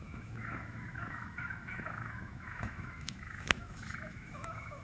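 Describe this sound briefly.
A flock of wild turkeys purring and clucking as they feed, with rapid rolling trills from several birds overlapping almost without pause.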